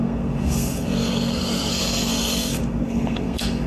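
A faint hiss-like rubbing noise lasts about two seconds, close to a phone's microphone. It is followed by a single sharp click near the end.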